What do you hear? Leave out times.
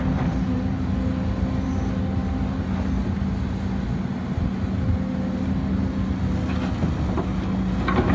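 Hidromek HMK230 H4 excavator running steadily with a constant engine and hydraulic drone while it loads a dump truck. Several times, rocky soil and stones tip from the bucket and clatter into the truck's steel bed.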